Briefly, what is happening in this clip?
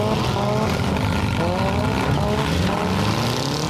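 Several front-wheel-drive demolition derby cars' engines revving hard at once, their pitch rising and falling over one another as the cars push and grind together.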